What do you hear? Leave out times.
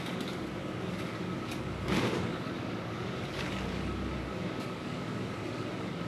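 The cabin of a moving city bus: engine and road noise run steadily as one low hum.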